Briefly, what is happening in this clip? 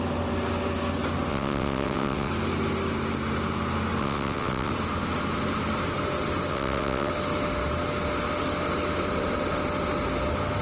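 Heavy engines idling steadily.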